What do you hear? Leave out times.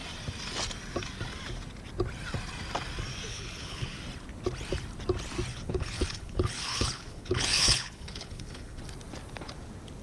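Small electric RC car's motor whining up and down with the throttle, over a steady noise of its tyres on asphalt. Several sharp knocks and clatters as it bumps and tumbles.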